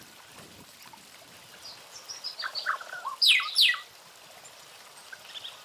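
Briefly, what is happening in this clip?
Weaver birds calling at a nesting colony.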